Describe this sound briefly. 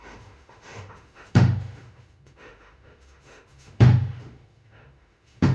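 A Rottweiler panting while it plays ball.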